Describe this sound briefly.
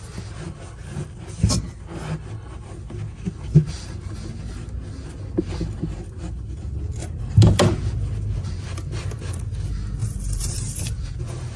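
Hands pressing and rubbing a carpet panel into a vehicle's pedal footwell, the carpet scuffing as it is worked into the edges. A few knocks land among the rubbing.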